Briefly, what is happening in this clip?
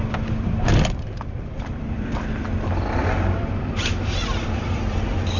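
Clicks, knocks and rustling of someone handling parts of a truck while checking its engine oil.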